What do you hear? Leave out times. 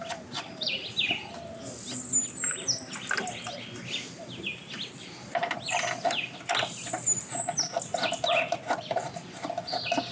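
Birds chirping and singing in the background, with scattered clicks and knocks as a plastic engine timing belt cover and its bolts are handled and fitted by hand.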